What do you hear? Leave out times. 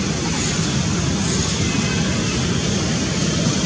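Steady, low rumbling background noise with a faint hum, like wind on the microphone or distant traffic.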